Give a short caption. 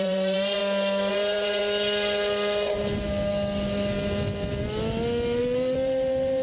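Electric motor and pusher propeller of a HobbyKing Bixler model plane whining at full power.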